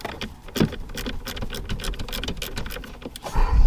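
Small hand ratchet clicking in quick runs as a screw is backed out with a bit socket, with a dull thump near the end.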